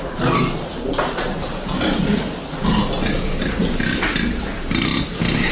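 A pen of large fattening pigs, nearly seven months old, grunting in short, irregular grunts throughout.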